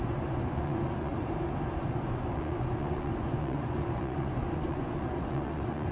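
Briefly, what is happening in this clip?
Steady cabin noise inside a Boeing 737 MAX 8 in flight, its CFM LEAP-1B engines running with a constant low hum under the rush of air along the fuselage.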